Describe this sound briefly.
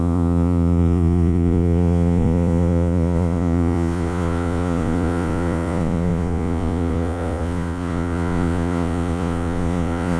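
Vintage motorcycle engine at riding speed under heavy wind rush.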